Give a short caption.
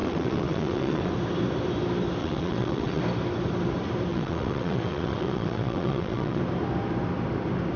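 GE B23-7 diesel-electric locomotives, with 12-cylinder GE 7FDL engines, running steadily as the train moves along the track.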